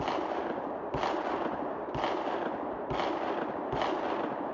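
Gunshots from elsewhere on an outdoor shooting range: five shots at a steady pace of about one a second, each followed by a long echo.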